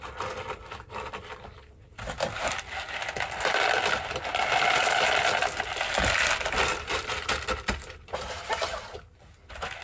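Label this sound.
clay pebbles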